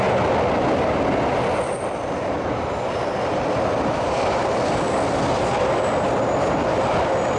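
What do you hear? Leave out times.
N700-series Shinkansen trains moving through the station at platform speed: a steady, loud rumble and hiss of wheels on rail and running gear, with a few brief faint high squeals.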